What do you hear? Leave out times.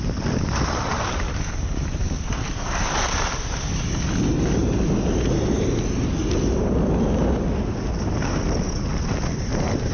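Heavy wind buffeting the microphone of a camera carried downhill by a skier.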